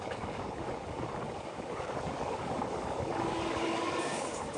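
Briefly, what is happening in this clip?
Passenger train running, heard from a coach window: a steady rumble and clatter of wheels on the rails.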